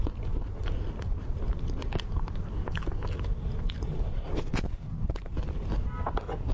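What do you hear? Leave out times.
Close-miked wet chewing and sticky mouth clicks from eating soft cream cake.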